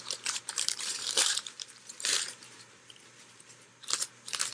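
Bag of potato chips crinkling and chips crunching: a few short, separate crackles about a second apart.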